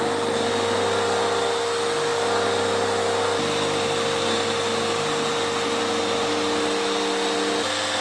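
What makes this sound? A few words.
orbital sander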